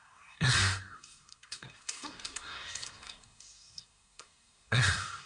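A pit bull-type dog biting at water in a rain gutter, making two loud short bursts about four seconds apart, with a smaller one near the end and quieter splashing and rustling between.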